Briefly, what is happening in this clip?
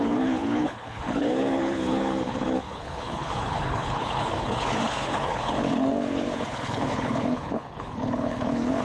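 Dirt bike engine under the rider, revving up and down with the throttle over rough trail: its pitch climbs and falls over and over, with short dips where the throttle is briefly closed.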